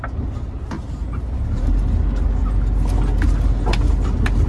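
Heavy truck heard from inside its cab: low engine and road rumble that grows louder about one and a half seconds in as it rolls over a railway level crossing, with scattered clicks and knocks of cab rattle over it.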